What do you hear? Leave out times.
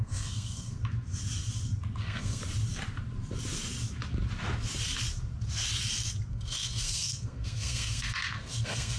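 Grooming brush strokes through a dog's coat.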